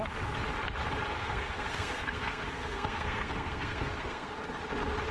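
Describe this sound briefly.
Wind rushing over the microphone of a moving bicycle, with the crunch and rumble of tyres rolling on a gravel road and a steady hum underneath.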